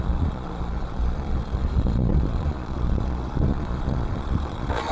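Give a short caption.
Mountain bike rolling over brick paving: a low rumble with scattered sharp knocks and rattles from the bike.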